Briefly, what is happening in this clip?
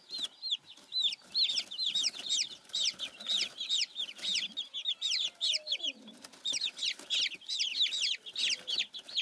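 A brood of baby silkie chicks peeping continuously, many rapid high-pitched peeps overlapping.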